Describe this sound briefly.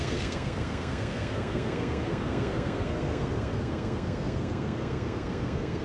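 Ocean surf breaking and washing over rocks, a steady rushing with wind on the microphone.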